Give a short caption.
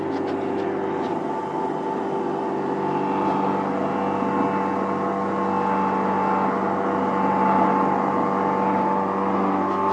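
Electric porcelain tile cutting machine running, its motor and water-cooled blade giving a steady hum of several tones over a grinding noise. The sound grows gradually louder as the blade cuts into the tile at a 45-degree angle.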